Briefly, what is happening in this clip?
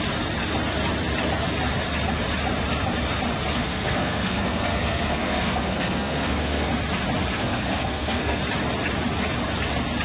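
NFC juice filling line running: steady dense machinery noise from the filler and the bottle conveyor.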